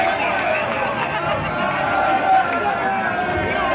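A crowd of fans talking over one another: a steady babble of many voices with no single voice standing out.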